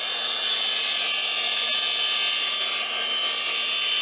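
Electric drill motor turning a hydro-drilling rod down through dense clay, running steadily at constant speed, then switched off about four seconds in as the second rod is drilled down.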